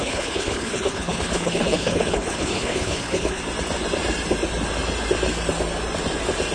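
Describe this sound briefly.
An EP20 electric locomotive's passenger train passing at speed.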